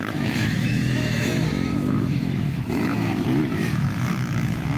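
Motocross dirt bike engines racing around a dirt track, revving up and dropping back repeatedly as the riders accelerate and shift, several engines overlapping.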